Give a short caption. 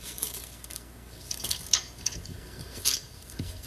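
Dry linguine snapped in half by the handful and dropped into a stainless steel Instant Pot inner pot.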